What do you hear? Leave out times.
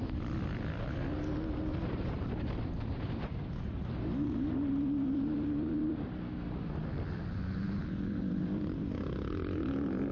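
Motocross bike engine under race throttle, its pitch rising and falling again and again as the rider accelerates, shifts and backs off.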